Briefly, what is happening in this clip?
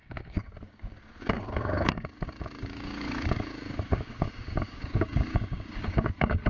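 Husqvarna dirt bike's engine running and surging with the throttle on a rough trail, with frequent knocks and rattles as the bike goes over rocks and ruts.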